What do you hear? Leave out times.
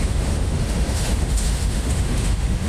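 Freight train cars rolling past at close range: a steady rumble of steel wheels on rail, with scattered clicks from the wheels.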